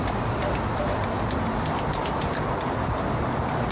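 Scattered light clicks and ticks, irregularly spaced, as a toothbrush scrubs over a conventional fishing reel and its small parts, over a steady faint background hum.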